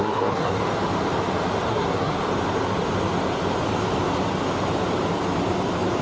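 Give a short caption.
Boeing 787-8 jet engines spooled up for takeoff: a steady rushing roar that slowly grows louder.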